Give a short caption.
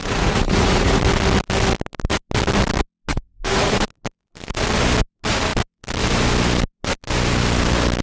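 Loud hiss and static from an analog FPV video link's audio channel, with a steady low hum underneath.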